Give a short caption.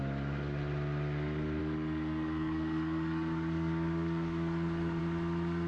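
Small boat's engine running under way.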